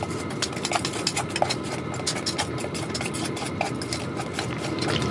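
A fork stirring beer batter in a stainless steel camping mug: quick, irregular clinks of metal against metal, over a steady low hum.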